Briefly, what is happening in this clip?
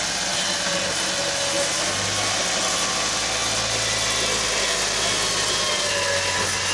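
A tractor's diesel engine runs steadily while it pulls a sand-loaded trolley through soft sand, its pitch shifting slightly a few times.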